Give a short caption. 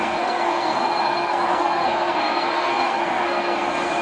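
Jet aircraft engines running steadily: a constant whine made of a few held tones over a broad rush.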